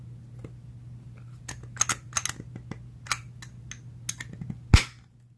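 Scattered light metallic clicks and taps from a vintage Corbin USN padlock being handled, then one sharp, loud metallic click about four and a half seconds in.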